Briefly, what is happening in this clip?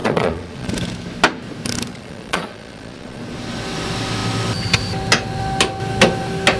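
Sharp metal clicks and clanks of cutting tools and tool holders being fitted by hand into a holder and into the spindle of a DN Solutions SMX 3100 ST mill-turn machine.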